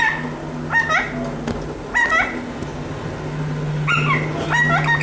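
Parakeet calls: short, sharp chirps with a quick sweep in pitch, coming in clusters of two or three every second or so, with a busier run of calls near the end.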